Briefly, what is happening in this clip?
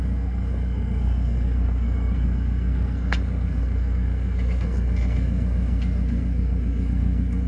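Jeep Wrangler Rubicon's engine running at low revs as it crawls over rough off-road ground, a steady low rumble.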